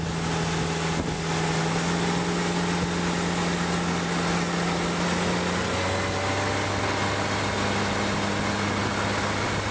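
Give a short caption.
Motorboat engine running steadily under load while towing a wakeboarder.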